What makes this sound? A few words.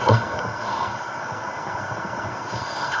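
bullet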